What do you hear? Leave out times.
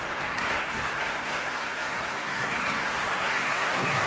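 Concert hall audience applauding steadily, a dense patter of many hands clapping.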